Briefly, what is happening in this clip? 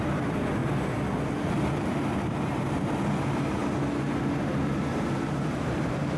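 Double-deck electric passenger train at a station platform, running with a loud, steady mechanical hum and low drone.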